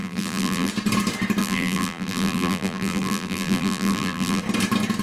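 Popcorn kernels popping vigorously in a covered metal pot on a hot stove: a dense, rapid, irregular crackle of many pops.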